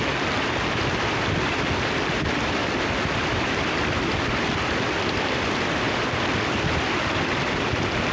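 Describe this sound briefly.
Steady rush of shallow seawater washing over and around shoreline rocks, with a few small splashes standing out.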